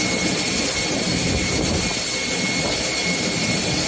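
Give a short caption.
Jet engines of a flydubai Boeing 737 running as it taxis through standing floodwater: a steady rushing noise with a thin, steady high whine.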